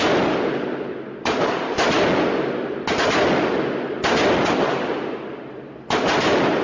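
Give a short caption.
AR-15 rifle fired one shot at a time on an indoor range: about seven sharp cracks at irregular intervals, each with a long echoing decay off the range walls.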